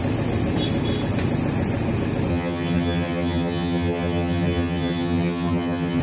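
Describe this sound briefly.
JCB 3DX backhoe loaders' diesel engines running steadily while digging and loading mud.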